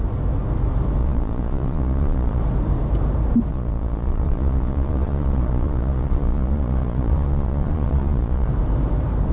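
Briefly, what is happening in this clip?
Steady low drone of a Fiat Pulse 1.0 turbo cruising on the highway, heard inside the cabin.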